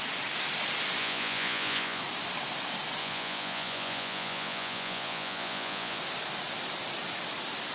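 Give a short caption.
Steady rush of a flooding creek, its high, fast brown water churning past.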